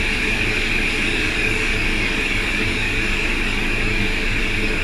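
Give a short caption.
Automatic car wash tunnel machinery running steadily: the rotating wash brushes and their motors make a constant whirring noise.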